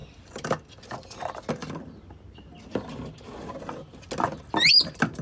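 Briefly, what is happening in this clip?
Red plastic cup knocking and scraping on a cardboard shelf as a rainbow lorikeet pushes and tumbles it about, in many small irregular clicks and taps.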